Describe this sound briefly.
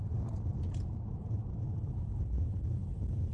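Steady low rumble of a car driving at road speed, heard from inside the cabin: engine and tyre noise.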